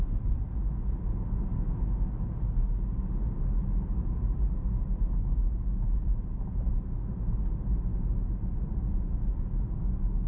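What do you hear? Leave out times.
Steady low road and tyre rumble heard inside the cabin of an electric Tesla cruising on city streets at about 30 to 35 mph.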